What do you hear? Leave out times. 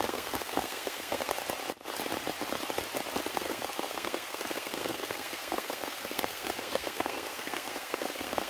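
Steady rain falling in a dense patter.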